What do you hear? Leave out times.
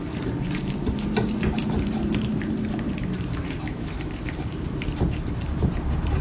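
Cats licking and lapping a snack from ceramic bowls: faint, quick wet clicks of tongues, very quiet throughout.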